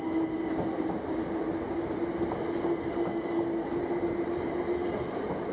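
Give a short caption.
Southeastern electric multiple-unit trains running close past a station platform.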